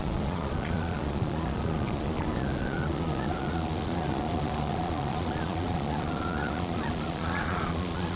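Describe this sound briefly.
Experimental ambient track.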